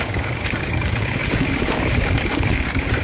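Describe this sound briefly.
Mountain bike rattling and clattering over rocky ground, with irregular knocks over a steady low rumble.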